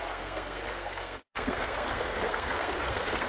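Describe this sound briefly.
Water running in a stream, a steady rush.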